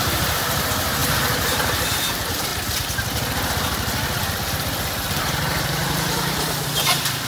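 Small motorcycle engine running at low speed close by, with other traffic around; its pitch rises a little about four and a half seconds in and eases off near the end.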